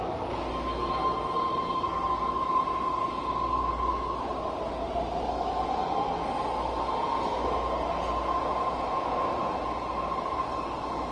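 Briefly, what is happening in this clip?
BART train departing a station.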